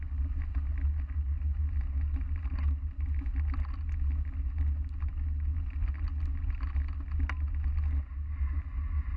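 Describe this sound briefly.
Riding noise on a bike-mounted camera: heavy wind and vibration rumble on the microphone, the tyres running over dry fallen leaves, and frequent sharp clicks and knocks from the bike jolting over the trail.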